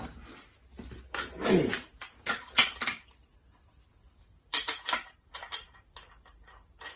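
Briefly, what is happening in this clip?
Clicks and metallic clanks of an angle grinder being handled while its cutting disc is changed, the flange nut and disc taken off and a new disc fitted; the grinder is not running.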